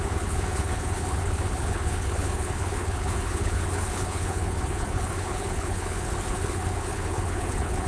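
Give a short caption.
Boat engine running steadily with a deep, unbroken drone, heard from on board.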